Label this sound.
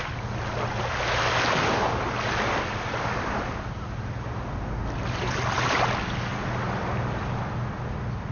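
waves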